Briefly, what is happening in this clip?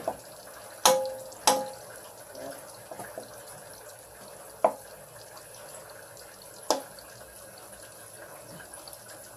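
Pork belly cubes sizzling in oil in a wok, a steady hiss, while a metal spoon stirs them and knocks against the pan about a dozen times with short ringing clinks.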